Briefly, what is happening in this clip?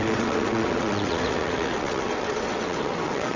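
A distant lawn mower's engine droning steadily.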